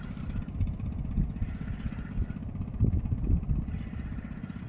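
Small wooden fishing boat's engine running steadily while the boat is under way, a dense low pulsing, with one louder thump about three seconds in.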